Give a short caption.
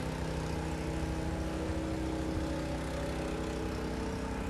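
Steady outdoor urban background of distant engines and road traffic, with a low engine hum holding steady pitches. A few sharp clicks cut through it.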